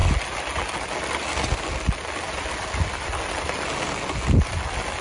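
Storm rain and gusting wind: a steady hiss of rain with several low thumps of wind gusts, the strongest near the end.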